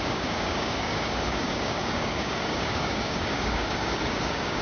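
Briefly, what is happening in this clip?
Steady rush of a mountain stream's white water tumbling over rocks.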